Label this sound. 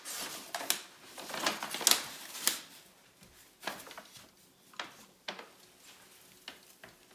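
paper bag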